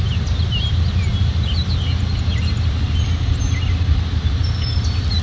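Low, steady rumble of wind on the phone's microphone, with faint short bird chirps in the background and a single click near the end.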